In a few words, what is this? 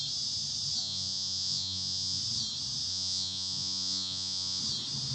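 insect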